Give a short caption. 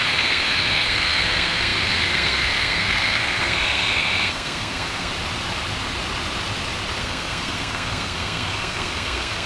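Woodland creek water running steadily, spilling over a small waterfall.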